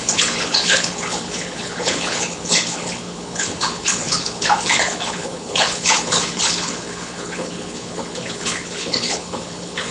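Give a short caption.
Broth being stirred and whisked in a metal stockpot to mix in miso and seasonings: liquid sloshing, with irregular scrapes and taps of the utensil against the pot.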